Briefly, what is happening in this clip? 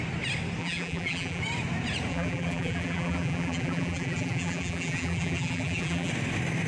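Outdoor ambience.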